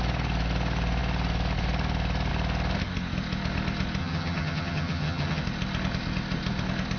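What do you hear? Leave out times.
Power Craft 720 two-stroke portable generator engine running steadily under load from a heat gun.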